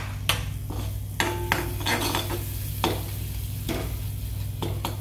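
Butter sizzling in a small aluminium kadhai as chopped onion goes in to sauté, with a steady frying hiss. Several sharp clicks and knocks of a glass bowl and utensils against the pan sound through it.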